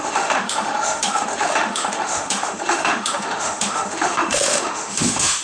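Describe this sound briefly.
1903 Fairbanks-Morse Type N 5 HP single-cylinder hit-and-miss gasoline engine running, with a steady, rapid mechanical clatter from its moving parts.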